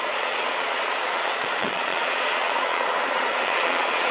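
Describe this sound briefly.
Twin Pratt & Whitney PW150A turboprop engines of a Bombardier Dash 8 Q400 running at taxi power: a steady engine and propeller noise with a faint whine.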